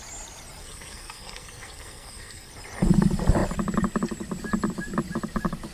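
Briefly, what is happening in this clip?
Underwater sound picked up by a diver's camera: faint scattered clicks and knocks.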